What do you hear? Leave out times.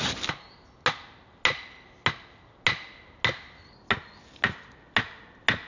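Wooden mallet driving wooden stakes into the ground.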